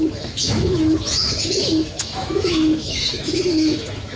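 A bird cooing: short, low calls repeated roughly every three-quarters of a second.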